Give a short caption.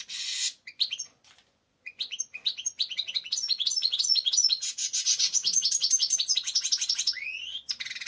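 European goldfinch singing: phrases of fast, high twittering notes, broken by scattered single notes.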